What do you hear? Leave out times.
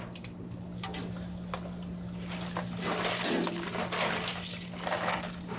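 Takoyaki batter being poured onto a hot takoyaki pan, hissing in several bursts.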